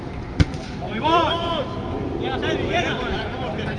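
A single sharp thump about half a second in, a football being kicked, followed by men shouting across the pitch with rising and falling calls.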